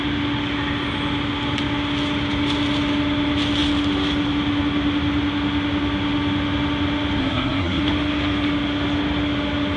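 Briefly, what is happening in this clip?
Excavator's diesel engine running steadily as it works dirt back into a hole.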